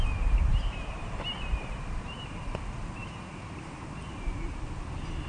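Wind buffeting the microphone, strongest in the first second, with a bird singing short repeated chirping phrases in the background, about two a second, that fade out near the middle. A single faint click about halfway through.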